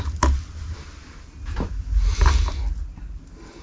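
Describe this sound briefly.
A kitchen knife cutting through raw pork chop on a wooden cutting board, with short scraping strokes and a couple of sharp ticks of the blade against the board, and wet handling of the meat as it is pulled away.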